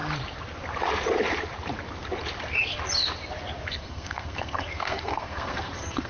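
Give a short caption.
Water splashing and sloshing in irregular bursts as men wade through a shallow muddy pond and drag a hand-held fishing net through it.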